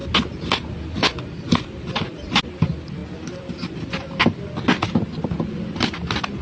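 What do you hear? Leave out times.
Kitchen knife slicing chayote on a cutting mat.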